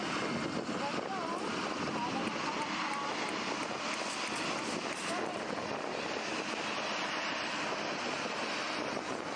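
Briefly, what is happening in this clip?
Passenger hovercraft with twin ducted propellers running steadily as it approaches and comes up onto a shingle beach, its propeller and lift-fan noise mixed with air and spray blasting.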